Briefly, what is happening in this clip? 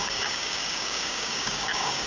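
Steady hiss of the recording's background noise, with a scattering of faint small clicks and taps from fingers and a fine pointed tool prying a wristwatch dial off its movement.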